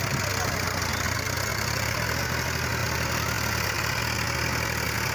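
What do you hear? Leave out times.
Fiat 480 tractor's three-cylinder diesel engine running steadily under load, pulling a tillage implement through flooded paddy mud.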